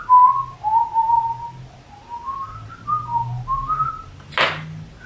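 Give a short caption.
A man whistling a wandering tune.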